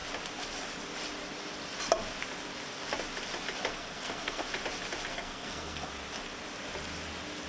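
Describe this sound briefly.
Water spinach, tempeh and egg sizzling in a hot wok as they are stir-fried with a slotted metal turner.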